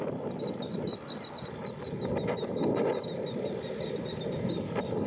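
Killdeer giving faint, rapid high peeping notes, about five or six a second, over a steady low background rumble.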